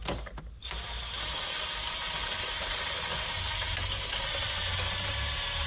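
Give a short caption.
Metal knocks and clinks from a fork spring compressor being fitted to a motorcycle fork leg held in a vice.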